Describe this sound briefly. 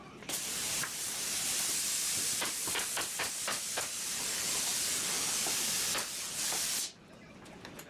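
A handheld cordless power tool running with a loud, steady hissing rush.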